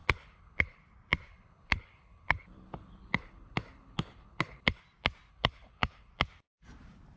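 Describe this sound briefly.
A wooden tent peg being hammered into soft ground.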